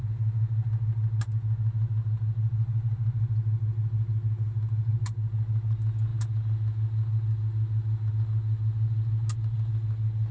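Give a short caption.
Chevrolet 350 small-block V8 idling steadily, heard from inside the cab, with a few sharp clicks from the dash knobs and switches.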